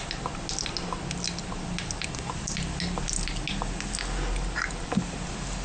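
Close-miked mouth sounds of nibbling on the stick of a mascara spoolie: sharp little clicks and smacks of lips and teeth, several each second.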